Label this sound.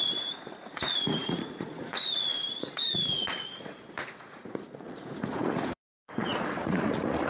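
fireworks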